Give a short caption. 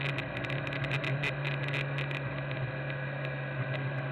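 Sport motorcycle engine running steadily at low revs while the bike rolls slowly, with scattered clicks and wind noise on the microphone.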